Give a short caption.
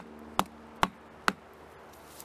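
Knife blade chopping into a green wooden stick.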